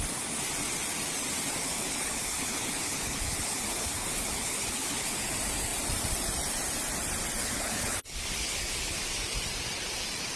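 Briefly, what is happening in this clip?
Mountain stream rushing over rocks and small cascades, a steady rush of water.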